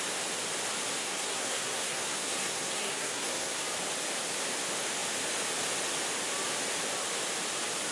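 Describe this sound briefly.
Waterfall: a steady rushing of water falling over rocks.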